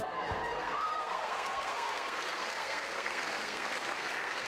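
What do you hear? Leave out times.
Large lecture-hall audience applauding steadily for the result of the pendulum demonstration.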